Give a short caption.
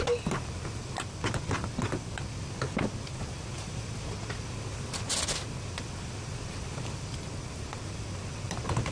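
Cooking utensils clinking and knocking at irregular intervals: a metal mesh strainer and a wooden spoon striking and scraping against the pan as the broth is strained and soybean paste is pressed through the strainer.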